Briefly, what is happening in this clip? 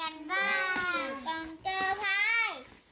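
A young girl's high voice, singing or chanting in several drawn-out, sliding phrases.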